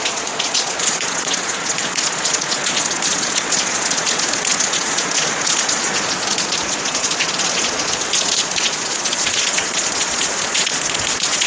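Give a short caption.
Heavy rain falling on paving and trees: a steady hiss dotted with many sharp drop splashes.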